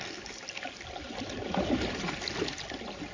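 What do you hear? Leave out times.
Water splashing and trickling against a small aluminium boat as it moves along the river, in uneven surges.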